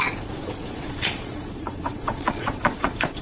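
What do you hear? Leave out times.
Whisk beating flour into crêpe batter in a glass bowl, its wires ticking against the bowl.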